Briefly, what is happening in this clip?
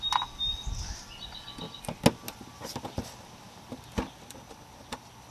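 Plastic push clips in a car's fender liner being pried out with a flathead screwdriver: scattered sharp clicks and snaps.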